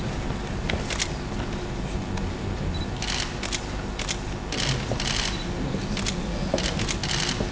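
Camera shutters clicking: about ten short, sharp clicks at irregular intervals, mostly bunched together in the second half, over the faint hush of a large hall.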